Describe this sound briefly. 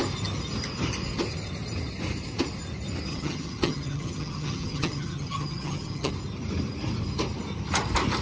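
New Holland tractor pulling a square baler through straw: the engine runs steadily under load and the baler's mechanism clatters.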